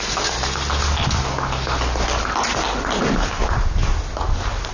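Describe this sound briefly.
A metal shovel scooping wet concrete from a trough and tipping it down a metal chute. Irregular scrapes and knocks are heard.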